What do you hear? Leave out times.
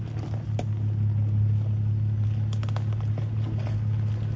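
A Nissan GQ Patrol's TB42 4.2-litre inline-six petrol engine running steadily at low revs as the 4WD crawls up a rocky track, growing louder as it comes closer. Scattered clicks and crackles come from the tyres rolling over loose rock and gravel.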